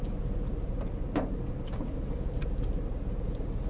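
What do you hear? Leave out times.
Steady low rumble and hum inside a parked car's cabin, with a few scattered light ticks.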